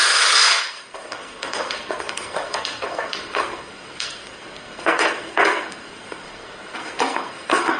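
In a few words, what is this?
drill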